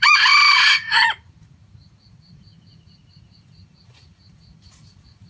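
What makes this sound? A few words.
rooster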